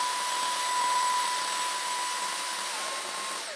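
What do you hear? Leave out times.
Makita RTC0700C compact router running with a steady high whine while routing a recess in an OSB worktop.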